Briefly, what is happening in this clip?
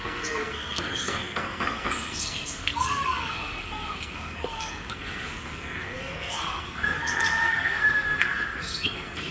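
Backyard chickens and small birds calling.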